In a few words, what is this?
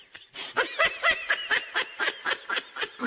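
laughter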